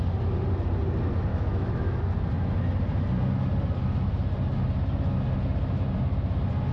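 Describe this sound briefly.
Tractor engine running steadily under load, heard from inside the cab, driving a Sipma Z224 small square baler through the PTO shaft as the baler picks up hay.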